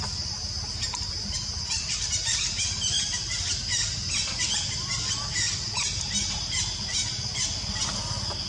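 Tropical forest ambience: a steady high insect drone, with many short chirps and squeaks over it from about one and a half seconds in, and a low rumble underneath.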